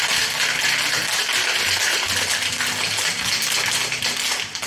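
Ice cubes rattling hard inside a metal cocktail shaker shaken by hand, a fast continuous clatter that dies away near the end as the shaking stops.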